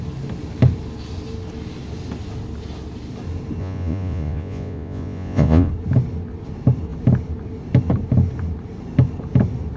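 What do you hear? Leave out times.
Repeated clicking knocks (kletek-kletek) from under the steering column of a 2019 Toyota Rush as the steering wheel is turned from lock to lock, over a steady engine idle.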